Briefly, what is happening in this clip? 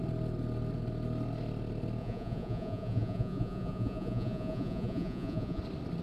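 Small Tohatsu tiller outboard motor pushing an inflatable boat.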